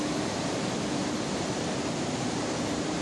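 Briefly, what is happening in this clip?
The machinery of a running sesame cleaning plant: a loud, steady noise of cleaners and separators at work, with a steady hum that fades in and out.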